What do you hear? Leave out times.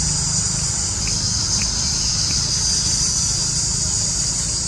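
Steady high-pitched chorus of insects droning without a break.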